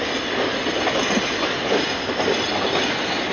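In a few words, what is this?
passenger train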